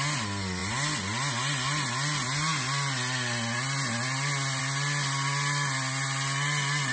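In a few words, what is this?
chainsaw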